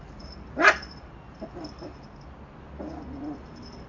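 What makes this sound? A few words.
dog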